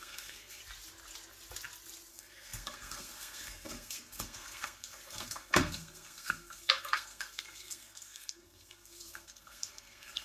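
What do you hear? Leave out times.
Hands mixing lamb shanks into an oily spice marinade with cut vegetables in a metal roasting tray: faint, irregular wet squelching and rustling.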